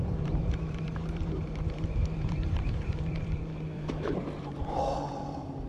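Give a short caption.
Bow-mounted electric trolling motor humming steadily while a spinning reel is cranked to fight a hooked fish.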